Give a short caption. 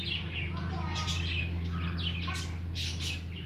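Small birds chirping again and again in quick, irregular calls, over a steady low hum.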